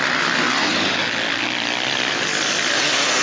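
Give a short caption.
Motocross dirt bike engines revving and racing, several bikes at once, with pitch rising and falling as the riders work the throttle.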